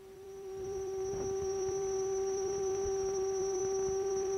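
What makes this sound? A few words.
tone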